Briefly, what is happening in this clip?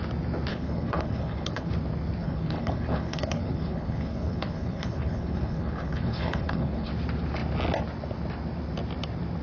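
Pages of an old bound book and loose sheets of paper being handled and turned: scattered rustles, taps and clicks over a steady low hum.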